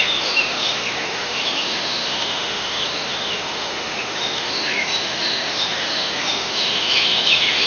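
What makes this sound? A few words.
birds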